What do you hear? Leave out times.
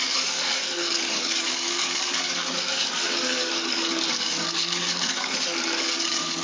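Dirt Devil bagless upright vacuum cleaner running on carpet, pushed back and forth as it sucks up scattered debris. It makes a steady whir with a high rushing hiss and a motor hum that wavers slightly in pitch.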